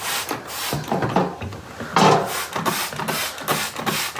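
Trigger spray bottle squirting water onto hair in a run of quick sprays, with one louder burst about two seconds in.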